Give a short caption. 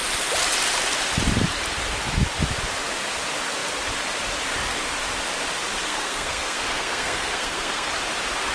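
Water rushing over the rock lip at the top of a waterfall, a steady hiss.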